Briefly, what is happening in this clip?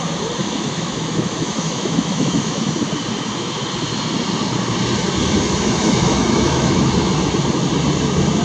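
Boeing 737-800's CFM56-7B turbofan engines running at taxi power as the airliner taxis away: a steady jet rumble with a faint high whine.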